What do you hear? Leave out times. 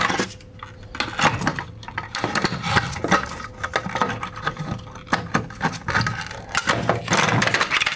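Plastic and metal parts of a 2021 Nissan Rogue LED headlight clicking and clattering against each other and the workbench as wire harness clips are unclipped and the reflector pieces are pulled apart and set down.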